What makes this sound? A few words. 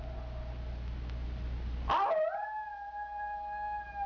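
wolf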